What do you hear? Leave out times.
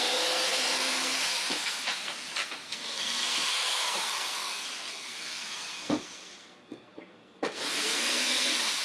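Shop vacuum or dust extractor switched on and running, a loud steady rushing of air through the hose.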